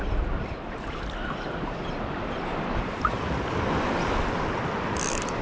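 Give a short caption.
Steady wash of sea water and wind along the shore, with a few short, light clicks.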